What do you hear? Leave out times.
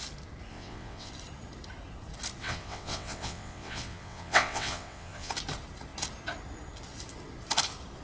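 Trials bike hopping and landing on large stone blocks: sharp, irregular knocks and clatters as the wheels and frame strike the rock, several of them ringing briefly.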